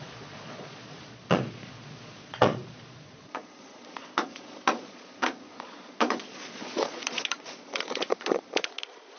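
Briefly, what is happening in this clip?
Irregular light taps and clicks of a pen on a large touchscreen as boxes and fields are selected.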